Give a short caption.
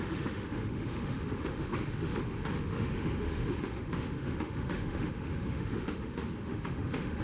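Empty ore hopper wagons of a freight train rolling past with a steady rumble and wheels clacking over the rail joints, with a few brief high-pitched squeaks.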